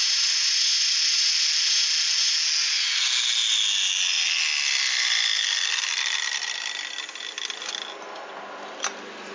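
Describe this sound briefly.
A rotary power tool running with a loud, high-pitched grinding hiss.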